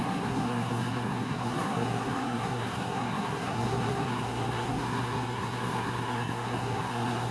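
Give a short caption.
New Holland Clayson 1530 combine harvester running steadily at constant speed while harvesting oats, its engine and threshing machinery at an even pitch.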